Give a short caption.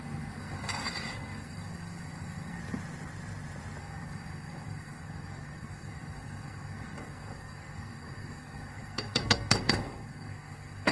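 Scattered clinks and knocks of a cooking spoon against a metal soup pot.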